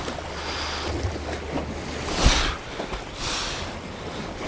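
Small waves washing and splashing against shoreline rocks, with wind rumbling on the microphone; a louder splash comes about two seconds in.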